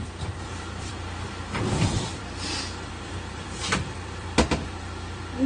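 Shop vac hose and nozzle clunking and knocking against furniture: a few separate knocks, the sharpest and loudest a quick double knock about two-thirds of the way through, over a steady low hum.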